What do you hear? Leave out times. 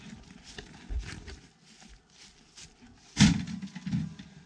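Irregular cracking and rustling of twigs and dry woodland debris being trodden on and handled.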